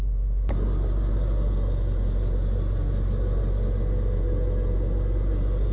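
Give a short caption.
1973 Mercedes-Benz 300SEL 4.5's V8 engine idling with a steady low rumble.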